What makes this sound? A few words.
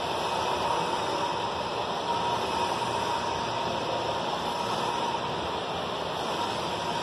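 background noise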